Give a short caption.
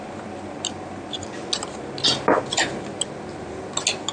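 La Vera Sibilla oracle cards being dealt one at a time and laid down on a wooden table: scattered soft taps and card snaps.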